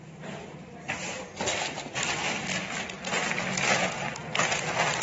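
Plastic packaging crinkling and rustling as it is handled, starting about a second in and going on as a dense, crackly rustle.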